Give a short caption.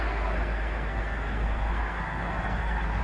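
Steady wind rumble on the microphone over outdoor hiss, with a few faint bird chirps.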